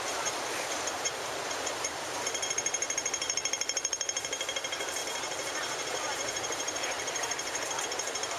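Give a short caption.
Busy city street crowd chattering, with a pedestrian crossing signal's rapid ticking cutting through.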